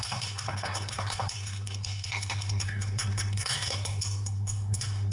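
A spoon beating raw eggs in a glass bowl: quick, irregular clinks of metal against glass, with one sharper knock about three and a half seconds in.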